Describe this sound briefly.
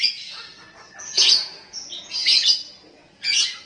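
A young lovebird chattering: short bursts of high, squeaky chirps come one after another.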